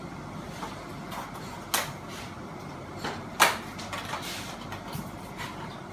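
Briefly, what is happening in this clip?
Scattered sharp clicks and knocks of hard objects being handled.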